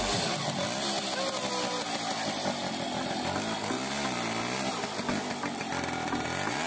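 Yamaha motorcycle engine being revved, its pitch rising and falling back in several swells, the strongest about halfway through and again near the end.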